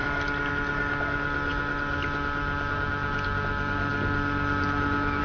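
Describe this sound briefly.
Soft eating sounds: a person chewing and picking up sticky rice and fried tofu with her fingers, with faint scattered ticks and squishes over a steady hum.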